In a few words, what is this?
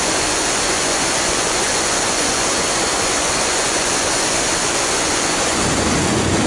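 jet engine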